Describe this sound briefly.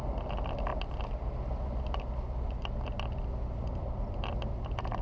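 2010 Jeep Grand Cherokee SRT8's 6.1-litre HEMI V8 through a Borla S-Type cat-back exhaust, cruising with a steady low drone and some light clicks.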